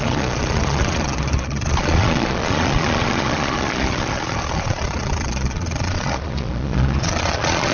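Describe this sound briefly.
Vehicle engine running steadily with a low hum, over bird chirps.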